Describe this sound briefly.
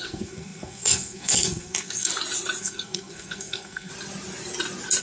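Small metal bolts and a steel mounting bracket clicking and clinking as they are handled and set down on a desk, in scattered short clicks.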